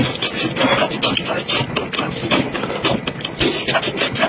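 Eating sounds from a person gnawing meat off a chicken drumstick: wet chewing and lip smacking, with many small irregular clicks and smacks.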